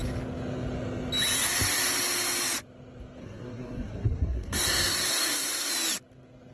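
Power drill driving gasketed roofing screws through cable hooks into an asphalt-shingle roof. There are two runs of about a second and a half each, about one and a half and four and a half seconds in, and each quickly spins up to a steady whine.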